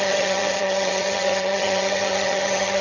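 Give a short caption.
A steady machine whir with a constant hum, starting abruptly and running without change.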